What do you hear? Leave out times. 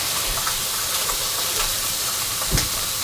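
A metal spoon scooping cooked rice on a plate, with a few light clicks of the spoon against the plate, over a steady hiss.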